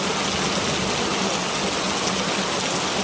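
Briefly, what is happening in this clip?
Steady rain noise, an even hiss with no breaks or changes in level.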